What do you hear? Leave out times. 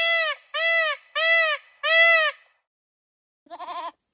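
An animal calling.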